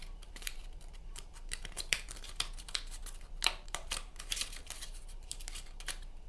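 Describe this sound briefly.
Origami paper crinkling and rustling under the fingers as the leaves of a paper four-leaf clover are pinched, creased and shaped.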